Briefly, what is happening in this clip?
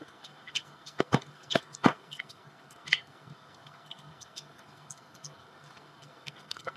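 Eating sounds of fried chicken and rice eaten by hand: chewing and scattered small crunches and mouth clicks.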